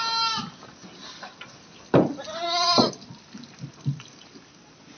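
Two bleats from a goat or sheep: a steady one right at the start, then a louder one about two seconds in that begins harshly and bends up and down in pitch.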